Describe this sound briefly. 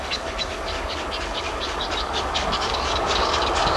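Steam locomotive Duchess of Sutherland, an LMS Princess Coronation Class Pacific, approaching under steam: a rapid, even exhaust beat over a low rumble, growing steadily louder as it nears.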